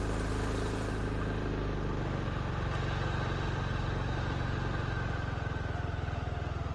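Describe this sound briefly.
Motorcycle engine running steadily while riding on the road.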